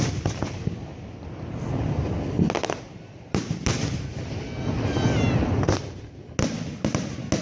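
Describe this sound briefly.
Aerial firework shells bursting overhead.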